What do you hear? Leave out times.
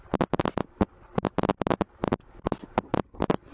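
Stylus tapping and scratching on a tablet screen while handwriting.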